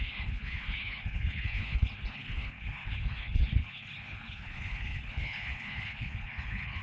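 Low, uneven rumble of wind buffeting the microphone, with birds chirping and calling and a steady high hiss of dusk ambience over the water.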